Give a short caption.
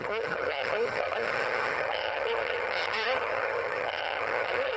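A distant station's voice comes through the HR2510 transceiver's speaker on 27.085 MHz. The voice is warbling and hard to follow, buried in heavy static hiss.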